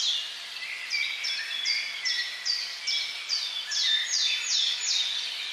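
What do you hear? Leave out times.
Wild birds calling in a chorus.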